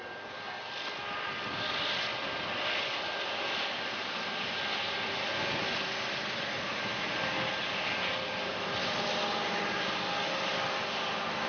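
Approaching Norfolk Southern diesel locomotives: a steady, rushing engine drone that builds over the first couple of seconds and then holds.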